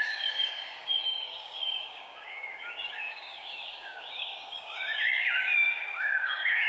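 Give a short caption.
A dense chorus of many small birds chirping at once, short calls sliding up and down in pitch, over a steady hiss.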